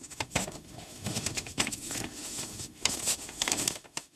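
Handling noise: a hand and shirt sleeve rub and brush against the camera and its microphone, giving irregular rustling and clicks.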